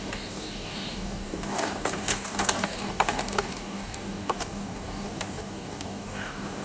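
Plastic clicks and knocks of a 1/10-scale RC truck being handled and turned over in the hands, with a busier cluster of clicks about one and a half to two and a half seconds in.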